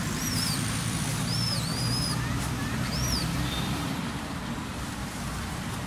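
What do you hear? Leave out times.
Steady low rumble of road traffic.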